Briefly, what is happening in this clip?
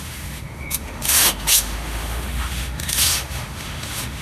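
Grass turf being cut and torn up by a gloved hand with a small blade: several short rustling scrapes of blade and roots through the sod.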